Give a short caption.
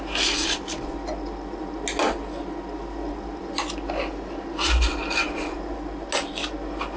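Metal spatulas chopping and tapping ice cream mixture on the stainless-steel cold plate of a rolled-ice-cream machine.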